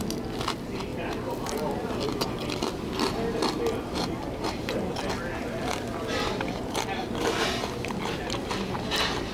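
A person biting and chewing crispy pork belly, with a few short sharp clicks scattered through it, over a steady low room hum.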